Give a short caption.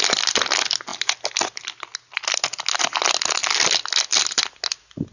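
Clear plastic doll packaging crinkling as it is handled and cut open with scissors, in short irregular bursts of crackling with brief pauses.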